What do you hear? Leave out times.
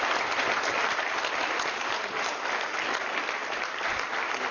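Audience applauding.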